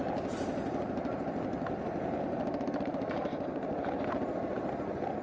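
Motorcycle engine running steadily at riding speed, heard from a camera on the bike, with road and wind noise.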